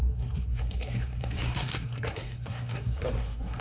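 Used vinyl transfer paper and backing scraps being crumpled by hand: a run of irregular light crinkles and crackles, over a steady low hum.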